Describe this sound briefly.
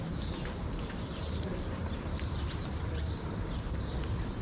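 Small birds chirping in short, repeated calls over a low outdoor street hum, with a couple of sharp knocks.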